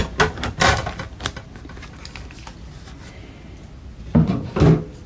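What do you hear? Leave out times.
Big Shot die-cutting machine being hand-cranked.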